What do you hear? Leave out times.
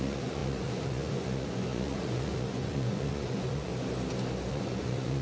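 Four Pratt & Whitney R-2800 Double Wasp radial engines of a Douglas DC-6A at takeoff power, heard from the flight deck during the takeoff roll.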